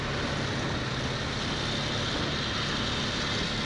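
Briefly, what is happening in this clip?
ATV engine running steadily while under way, heard from the rider's own quad, with a constant haze of wind and ride noise over it.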